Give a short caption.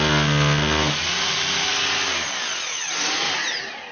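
Electric drill with a 5.5 mm masonry bit boring a hole in brickwork for a red wall plug. The motor runs at speed with a high whine.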